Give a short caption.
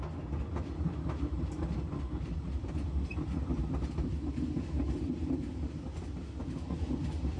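Passenger train running over the rails, heard from the rear of the last carriage: a steady low rumble with faint clattering of the wheels as it crosses a steel truss bridge.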